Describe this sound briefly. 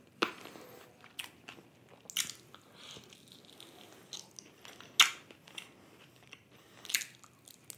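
A person chewing a piece of chicken in gravy close to the microphone, with wet mouth clicks and smacks at irregular intervals.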